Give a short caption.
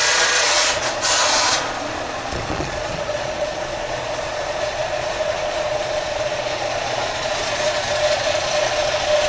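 Motor-driven circular saw bench ripping a hardwood log: a loud, noisy saw whine whose pitch sags and recovers as the blade is loaded by the cut.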